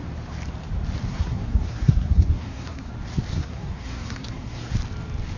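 Lawn mowers running in the distance, a steady low drone, with wind gusting on the microphone and footsteps on grass.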